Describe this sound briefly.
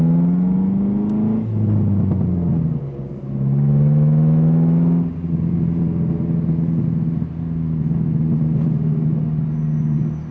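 A vehicle engine accelerating through the gears, heard from inside the cabin.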